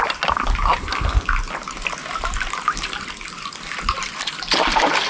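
Small water sounds around a kayak: drips and trickles off the paddle, with a few light knocks, and a louder splash near the end.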